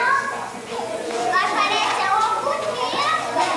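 A group of children chattering and calling out over one another, several voices overlapping. The chatter gets louder about a second in.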